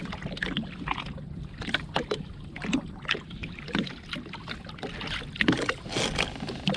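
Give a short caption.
Small waves slapping against the hull of a jetski, irregular sharp slaps over a steady low hum.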